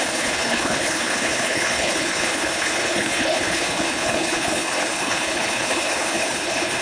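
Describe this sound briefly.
Industrial heat gun blowing steadily, an even rushing hiss of fan and hot air with a faint steady hum in it, as it melts a layer of beeswax encaustic.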